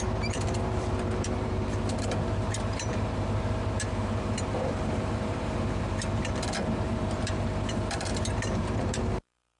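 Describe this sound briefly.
Off-road 4x4's engine running at a steady speed.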